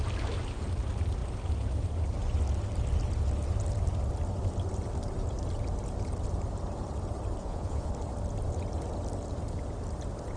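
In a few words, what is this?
water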